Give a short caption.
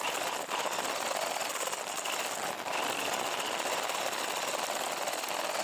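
Onboard sound of a WLToys 144001 RC buggy driving on loose dirt: a loud, continuous rattling din from the chassis and tyres on the gravel, with the electric motor's whine rising and falling with the throttle.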